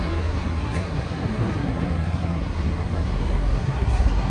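Steady low rumble of motor vehicle noise with a broad hiss over it, without any distinct rhythm or events.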